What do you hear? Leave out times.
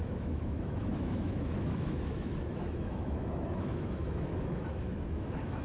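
BNSF freight train cars, coal gondolas and a boxcar, rolling past close by: steel wheels on the rails make a steady, loud rumble with occasional sharp clacks.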